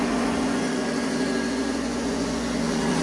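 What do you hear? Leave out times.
Hoover Junior Exclusive U1206 upright vacuum cleaner running on carpet.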